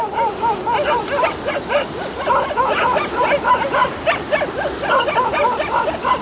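A chorus of many short, rising-and-falling animal calls, yelp-like and overlapping in quick succession, over a faint hiss.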